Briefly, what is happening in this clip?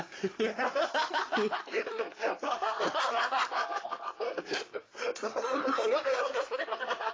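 People laughing almost without pause.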